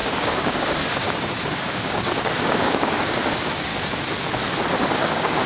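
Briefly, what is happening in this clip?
Wind noise on the microphone of a Garmin VIRB action camera mounted on a hang glider in flight: a loud, rough rush of air that swells and dips in gusts.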